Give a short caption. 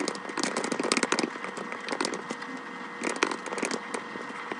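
Fingers typing on a computer keyboard: quick, irregular key clicks in short runs with brief pauses.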